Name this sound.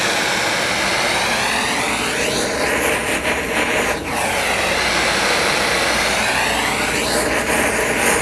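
blowtorch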